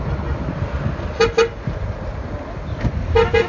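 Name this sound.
car horn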